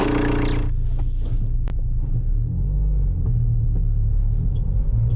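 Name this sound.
diesel engine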